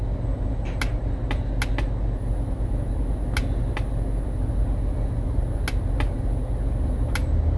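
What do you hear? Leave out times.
Scattered sharp clicks of a laptop's touchpad and keys, about a dozen at uneven intervals, over the low steady rumble of the car's engine idling, heard inside the car's cabin.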